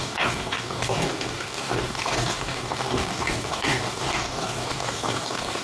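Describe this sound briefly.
Deer-meat curry sizzling in a metal pot as a wooden spatula stirs it, with irregular clicks and scrapes of the spatula against the pot. The meat is cooking down in the liquid it has released.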